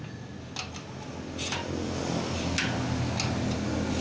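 A hand-worked steel slide bolt on a sliding gate frame giving a few sharp metal clicks, over a steady low hum.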